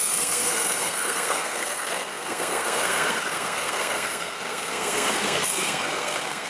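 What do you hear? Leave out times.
Amtrak passenger train, an electric locomotive hauling stainless-steel coaches, passing close by on a curve: the rush and rumble of the cars with a thin, steady high-pitched whine over them.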